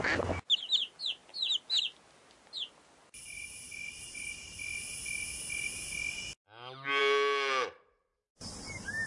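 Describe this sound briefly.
A run of different animal sounds.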